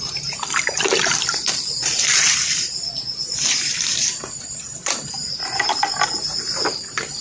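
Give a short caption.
Water sloshing and splashing in a plastic bucket and being scooped out onto corn plants, in short irregular splashes. Behind it, insects trill steadily in a high note that breaks off now and then.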